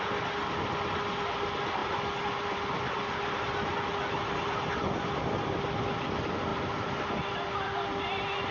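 Nanrobot LS7+ electric scooter riding at a steady speed: wind and road rush with a steady whine.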